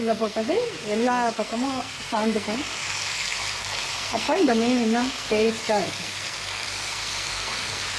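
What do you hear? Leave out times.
Masala-coated murrel (viraal) fish pieces sizzling steadily on a hot griddle as a spatula turns them.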